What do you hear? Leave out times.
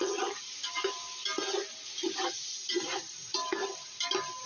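Chicken pieces frying in hot ghee in a large metal pot, a steady sizzle, while a perforated metal skimmer stirs them, scraping and clinking against the pot in repeated strokes.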